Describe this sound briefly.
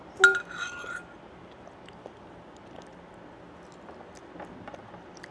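A toddler chewing and eating noodles, with small scattered mouth clicks and smacks.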